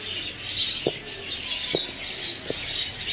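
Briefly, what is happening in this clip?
Hands stirring a dry supplement mix of fine powder and small granules in a plastic tub: a steady gritty rustle and scrape, rising and falling with the strokes.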